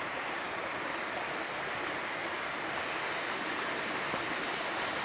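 Steady rush of a small mountain stream running strongly.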